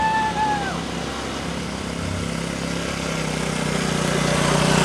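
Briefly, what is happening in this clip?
Small three-wheeled ATV's engine running steadily while ridden at low speed.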